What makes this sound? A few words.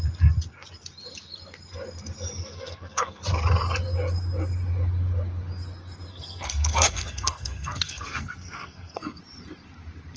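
dog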